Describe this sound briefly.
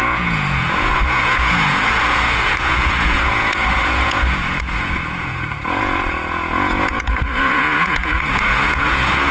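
Yamaha motocross bike's engine heard from the rider's helmet, revving up and falling off again and again through the gears over the track, with rough wind rumble on the microphone.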